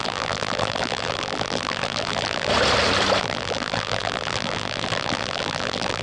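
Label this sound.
stream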